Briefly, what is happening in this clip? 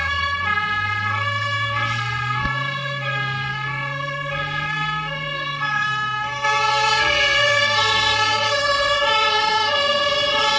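A car passes.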